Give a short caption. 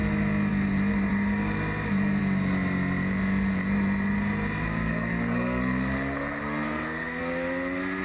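Sport motorcycle engine heard from on board at track speed over steady wind rush. Its pitch climbs and falls with throttle and gear changes.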